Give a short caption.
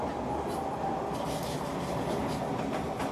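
Kawasaki C151 metro train heard from inside the car as it pulls away and gathers speed.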